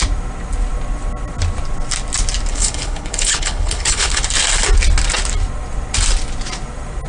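Foil Pokémon booster pack wrapper crinkling and being torn open, with the loudest rip about four and a half seconds in, among lighter rustles and clicks of handling.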